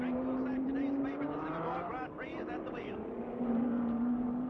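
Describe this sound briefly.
Several racing car engines revving and passing, their pitch rising and falling and overlapping.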